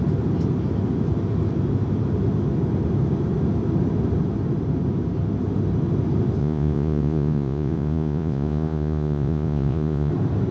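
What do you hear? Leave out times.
Airliner engine and airflow noise: a steady low drone that neither rises nor falls.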